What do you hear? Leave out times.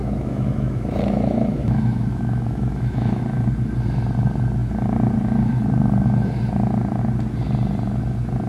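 Kitten purring faintly and steadily while being stroked.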